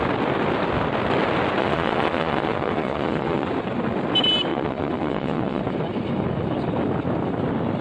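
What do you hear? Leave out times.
Wind rushing over the microphone of a moving motorcycle, mixed with road noise, steady and loud.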